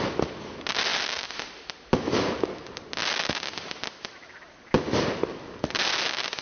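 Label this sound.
fireworks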